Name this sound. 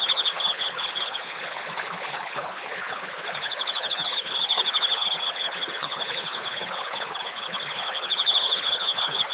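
cricket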